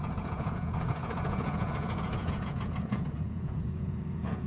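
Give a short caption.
Tata Hitachi Zaxis crawler excavator's diesel engine running steadily.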